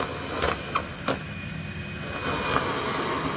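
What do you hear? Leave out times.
Henry cordless cylinder vacuum cleaner running steadily with a crevice tool on carpet. Frequent sharp clicks and rattles come from foil confetti being sucked up through the tool and hose.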